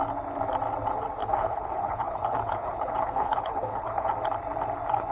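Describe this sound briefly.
Small vehicle riding over rough, potholed pavement.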